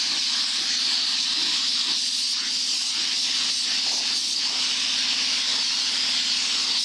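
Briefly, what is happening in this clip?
Compressed-air gravity-feed spray gun hissing steadily as it sprays paint.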